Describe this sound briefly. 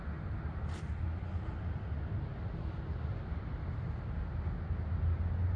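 Road traffic.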